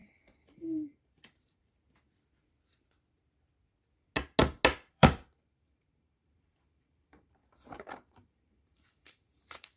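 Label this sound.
foil wrapper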